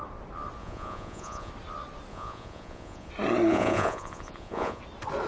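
A wild animal gives one harsh call lasting under a second, about three seconds in, followed by two weaker calls, with faint bird chirps in the background.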